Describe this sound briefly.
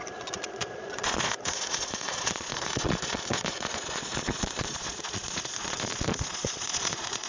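Stick-welding arc from a Wert Mini 200 inverter welder burning an ANO-21 electrode. A few separate crackles as the arc is struck.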